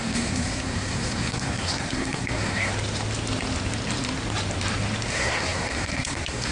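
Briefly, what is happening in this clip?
Hands squelching and splashing in wet mud and shallow puddle water.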